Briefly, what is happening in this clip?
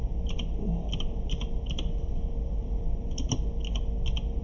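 Computer keyboard keystrokes.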